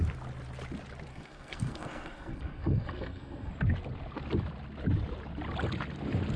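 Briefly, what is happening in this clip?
Knocks and splashy bursts aboard a kayak as a hooked bass is brought in and landed.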